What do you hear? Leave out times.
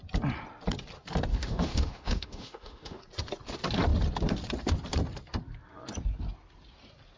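A hoop net's hoops and netting knocking and rattling against an aluminum boat as the net is hauled aboard and folded. The knocks come in an irregular clatter.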